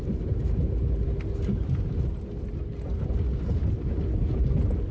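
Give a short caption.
4WD vehicle's engine running steadily in low gear as it climbs a steep, shaly track, with scattered knocks and jolts as the vehicle rolls over loose rock.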